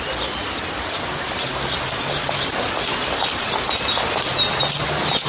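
Hard steps clicking on pavement, irregular at first, then coming about twice a second and growing louder in the second half, over a faint low outdoor hum.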